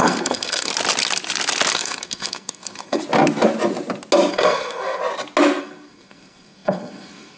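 Plastic bag crinkling and rustling as it is handled, with two sharp knocks around the middle and a fainter one later.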